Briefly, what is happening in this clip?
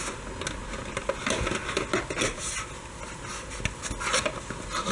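Cardboard packaging being handled: irregular scrapes, rubs and sharp taps as the box is opened and a white inner tray is slid out of its outer sleeve.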